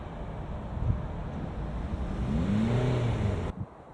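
Road traffic at a level crossing: tyre and engine noise from cars driving over it. Near the end one car's engine note rises and then falls as it passes, the loudest sound here, and then the sound cuts off suddenly.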